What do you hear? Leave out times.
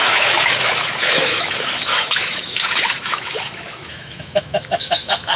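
Water splashing heavily as a body goes into muddy water.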